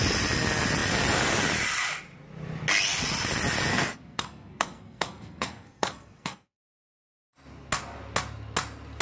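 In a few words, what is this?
hammer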